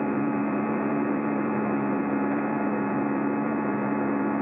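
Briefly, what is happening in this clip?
Steady jet engine and airflow noise inside an Airbus A320's cabin, heard from a window seat by the wing, with a constant low hum under it.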